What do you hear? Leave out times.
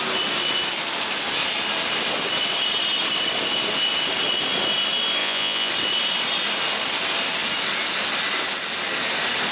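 A convoy of Simson two-stroke mopeds and scooters running along a street: a dense, steady drone of many small engines.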